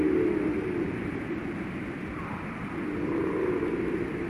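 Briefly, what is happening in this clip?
Steady low background rumble.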